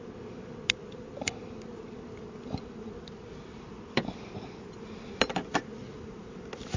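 Honeybees humming steadily around an open hive, with about six short, sharp clicks as a small queen cage is handled.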